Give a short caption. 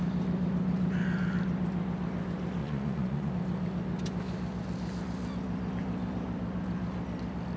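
Ship diesel engines droning steadily, a low pitched hum, from the tugs and the large ro-ro car carrier they are handling.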